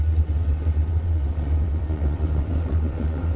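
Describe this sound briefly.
Freight train of boxcars rolling past on the rails.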